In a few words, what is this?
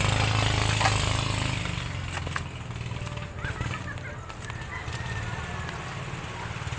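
engine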